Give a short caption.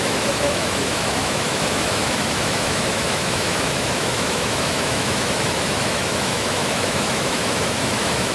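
Kuang Si Falls' water cascading over tiered travertine ledges into turquoise pools: a steady rush of falling water.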